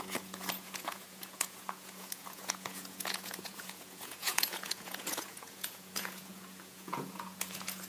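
Hands rummaging through a cardboard box of parts: plastic packaging crinkling, with many scattered light clicks and rustles, over a steady low hum.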